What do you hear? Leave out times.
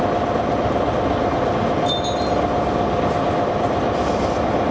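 Diesel locomotive engine idling at a standstill.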